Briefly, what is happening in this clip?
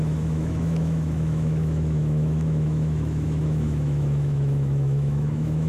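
Jet ski engine running at speed, a loud steady drone, with wind rushing past.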